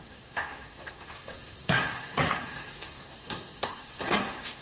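Tools and metal parts being handled in a car's engine bay: irregular light clicks and knocks, about seven of them, the loudest a couple of seconds in.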